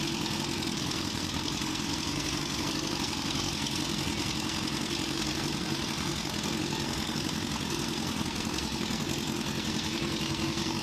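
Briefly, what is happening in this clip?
Suzuki GSX-R1000 inline-four motorcycle engine in a dwarf race car, idling steadily on its first heat cycle after being freshly built.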